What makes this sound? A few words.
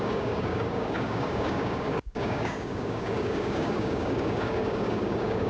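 nail making machine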